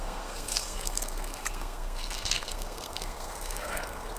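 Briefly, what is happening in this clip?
Lemon juice squeezed by hand and dripping onto raw sturgeon pieces in a plastic bowl.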